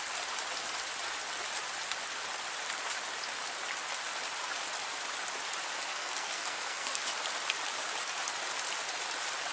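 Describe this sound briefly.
Steady rain: an even hiss of falling drops with a few sharper drip clicks.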